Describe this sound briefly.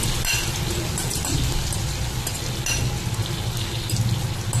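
Beaten egg batter with carrot and spring onion hitting hot oil in a wok.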